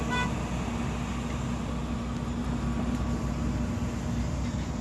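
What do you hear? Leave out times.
Heavy rail maintenance machinery running.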